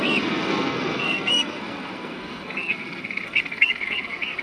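Beach ambience: short, high bird calls over a rushing wash of surf that swells at the start, with the calls turning into a rapid chattering run from about two and a half seconds in.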